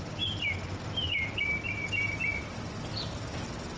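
Small birds chirping, with short high notes and a run of chirps about a second in, over a low steady rumble.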